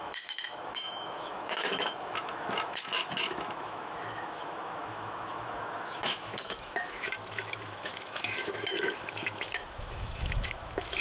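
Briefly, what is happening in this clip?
Utensils and dishes clinking and knocking irregularly against cookware while food is prepared, over a steady hiss.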